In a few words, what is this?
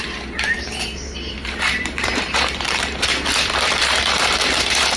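chip bag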